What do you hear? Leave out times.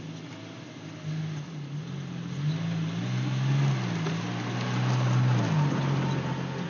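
2017 Toyota Tacoma TRD Pro's 3.5-litre V6 pulling the truck over rough off-road ground.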